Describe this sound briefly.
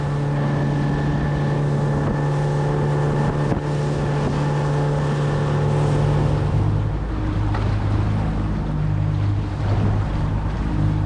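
Outboard motor on a small aluminium boat running under way, with wind and water rushing past.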